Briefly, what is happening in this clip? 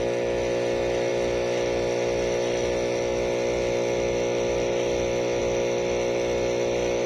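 A steady, unchanging hum made of several held tones, over an even low pulse.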